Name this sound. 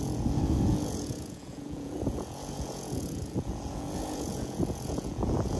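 mini bike engine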